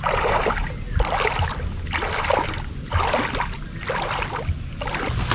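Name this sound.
water splash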